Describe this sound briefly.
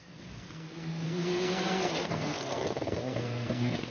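Three rally cars in turn accelerate hard out of a bend, engines climbing in pitch and dropping back at each upshift.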